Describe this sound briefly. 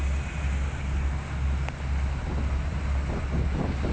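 A heavy engine's steady low rumble, with wind buffeting the microphone.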